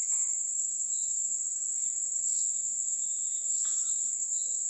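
A steady high-pitched whine, with a few faint clicks.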